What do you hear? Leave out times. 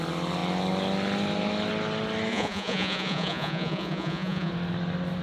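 Drag-racing pickup's engine under full throttle down the strip.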